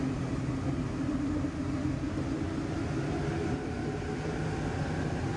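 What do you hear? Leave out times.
Alstom NS-16 metro train running at speed, heard from the driver's cab: a steady rumble of wheels on rail.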